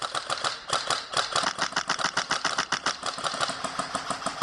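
Airsoft rifle firing a long fully automatic burst, a fast even stream of about ten shots a second.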